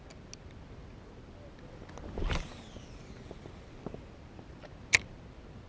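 A spinning rod swished through a cast about two seconds in, followed by a hissing fall-off. Near the end comes one sharp click, the loudest sound, with a few faint ticks early on.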